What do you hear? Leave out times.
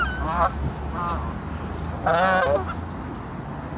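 Canada geese honking.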